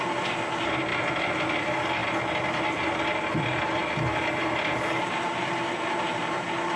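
Boxford lathe running steadily under power, its gearbox and lead screw turning for screw-cutting, with a steady gear whine and a few faint clicks.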